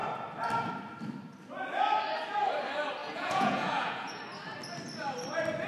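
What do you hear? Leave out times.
A basketball bouncing on a hardwood gym floor in short sharp knocks, with indistinct voices of players and spectators talking and calling out over it in a large hall.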